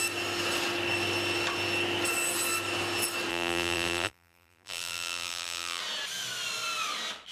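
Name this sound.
power tools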